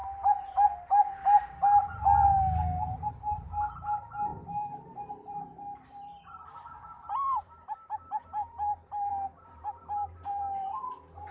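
Zebra dove of the Thai-bred 'perkutut Bangkok' line singing: a long run of short, quick cooing notes, about three a second, easing off briefly midway before picking up again.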